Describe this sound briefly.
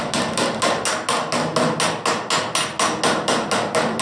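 Body hammer striking a bare aluminium car body panel against a dolly.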